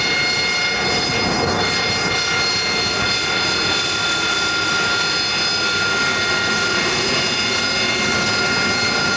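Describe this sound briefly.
Harrier jump jet's Pegasus turbofan whining steadily at low taxi power, a constant high whine of several pitches over a rushing hiss.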